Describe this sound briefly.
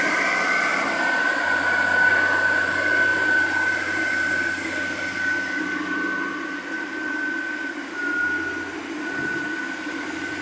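Rotary drilling rig's engine running steadily close by, with a steady high whine over the engine noise, slowly getting a little quieter.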